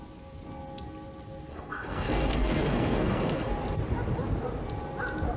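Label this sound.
rumble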